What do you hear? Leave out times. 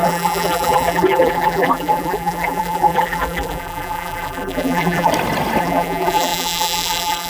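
Scuba diver's regulator breathing, heard underwater.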